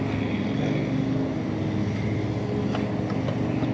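Steady drone of a motorboat engine, with a few light clicks from the spinning reel a few seconds in.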